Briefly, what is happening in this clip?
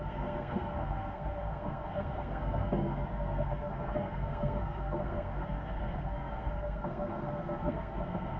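Wind and water noise aboard a Corsair F-24 MKII trimaran sailing fast in strong wind.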